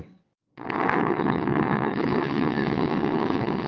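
Steady, loud rushing noise from a phone recording at a burning factory, starting abruptly about a second in, with no single sharp blast.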